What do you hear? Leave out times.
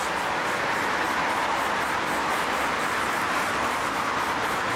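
Steady noise of passing traffic under the bridge.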